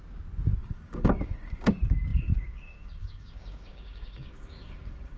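The driver's door of a BMW E39 sedan unlatching with sharp clicks and swinging open, with a loud thump near the end.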